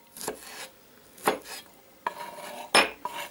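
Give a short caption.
Chef's knife cutting garlic cloves on a wooden cutting board: irregular knocks and scrapes of the blade against the board, spaced out rather than a fast chopping rhythm.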